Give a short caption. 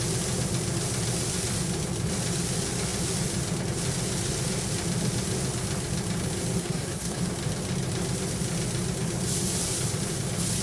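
Paddy drum thresher running steadily, a constant low machine drone under a rushing, rattling noise as bundles of rice stalks are pressed against the spinning drum and the grain is beaten off; the rushing swells at times as fresh bundles go in.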